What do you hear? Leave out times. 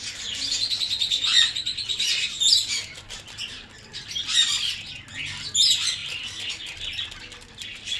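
A flock of caged pet birds chirping and squawking in many short, high-pitched bursts.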